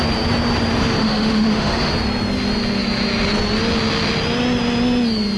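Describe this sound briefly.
X550AIOP quadcopter's electric motors and propellers running, heard from on board, a steady hum whose pitch drifts up and down as the throttle changes.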